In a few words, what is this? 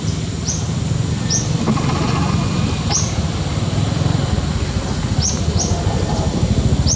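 bird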